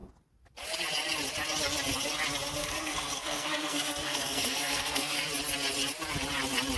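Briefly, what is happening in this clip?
Electric power sander running steadily on timber weatherboards, a buzzing motor whine whose pitch wavers slightly.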